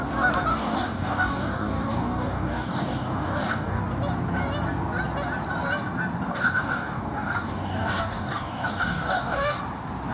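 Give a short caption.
A flock of geese honking continuously, many short calls overlapping.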